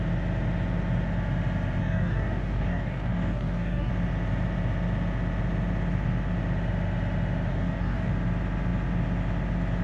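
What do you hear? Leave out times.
Yanmar B37 mini excavator's diesel engine idling.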